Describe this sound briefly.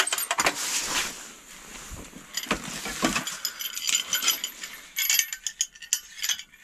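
Clicking, clinking and rattling of a portable two-burner propane camp stove being handled and set up, as its metal parts and brass hose fitting knock together and a propane cylinder is fitted to the hose.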